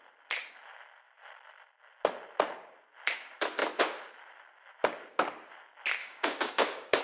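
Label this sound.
hand claps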